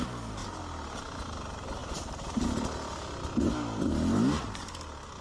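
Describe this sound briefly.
Beta 300 RR two-stroke enduro motorcycle engine revved in short throttle blips.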